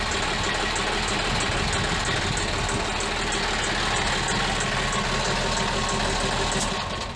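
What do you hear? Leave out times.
A boat's diesel engine idling steadily just after a start, running easily and smoothly.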